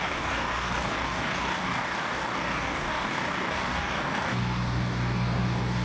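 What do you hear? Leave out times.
Fire apparatus engines running steadily with a loud, even hiss and drone.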